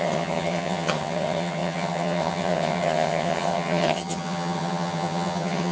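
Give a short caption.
Hand-held immersion blender motor running steadily, whirring as it blends eggs and oil into homemade mayonnaise.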